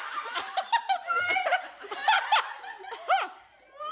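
A group of girls and women laughing hard in rapid, high-pitched bursts, dying away near the end.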